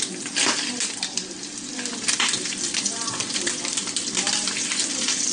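Sliced sausages frying in very hot oil in a stainless steel pan, sizzling steadily with many sharp spattering pops, like popping popcorn. The oil is hot enough to spit out of the pan.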